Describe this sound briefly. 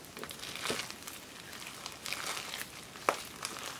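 Fluffy slime with foam beads being kneaded, squeezed and stretched by hand in a glass dish.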